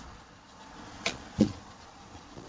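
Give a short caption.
A few dull knocks and bumps.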